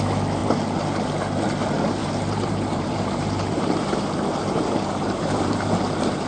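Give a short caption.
Small outboard motor running at a steady speed, with water rushing past the hull.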